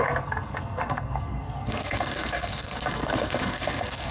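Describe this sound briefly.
Garlic scapes and garlic cloves sizzling in olive oil in a frying pan, later with rice, stirred with a wooden spatula.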